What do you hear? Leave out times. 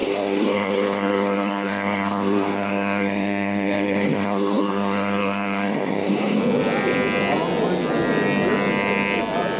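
Handheld electric engraving pen buzzing steadily as it cuts into acrylic, with its pitch holding level and a brighter edge that comes and goes as the tip works the plastic. Crowd chatter runs underneath.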